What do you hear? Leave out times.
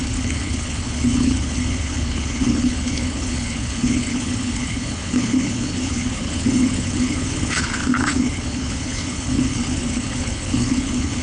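Domestic mother cat purring steadily and close to the microphone while her kittens nurse.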